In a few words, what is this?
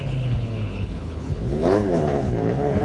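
car engine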